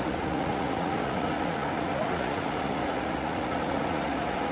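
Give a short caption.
Towboat's diesel engines running steadily, a continuous low droning hum that holds an even pitch.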